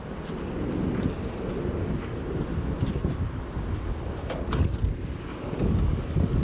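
Bicycle rolling over concrete, giving a steady low rumble of tyre and wind noise on the microphone, with a couple of light rattles from the bike over pavement joints.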